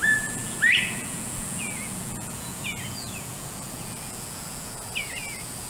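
Birds chirping: a string of short calls with quick pitch slides, the loudest a held note that sweeps sharply upward about a second in, with more chirps around two, three and five seconds in. A steady low background rumble runs underneath.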